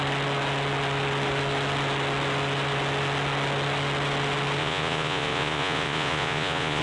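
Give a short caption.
A Swift 40 RC plane's .46 nitro glow engine running at a steady high speed in flight, heard from an on-board wing camera. Its drone holds one steady pitch over a loud, constant rush of air over the microphone.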